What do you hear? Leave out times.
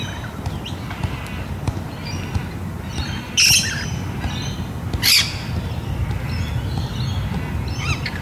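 Birds chirping and singing.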